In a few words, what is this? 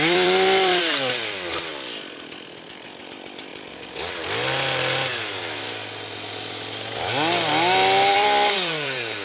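chainsaw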